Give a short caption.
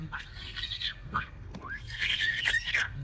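Long-tailed macaques screaming and squealing in a scuffle.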